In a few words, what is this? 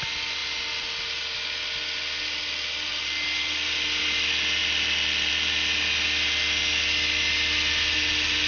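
skid steer engine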